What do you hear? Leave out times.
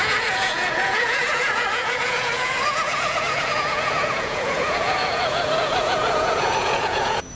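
Electric motor and gearbox whine of an RC scale crawler truck, rising and falling in pitch as the throttle is worked over rough ground.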